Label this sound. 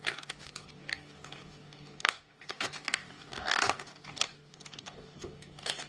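plastic bag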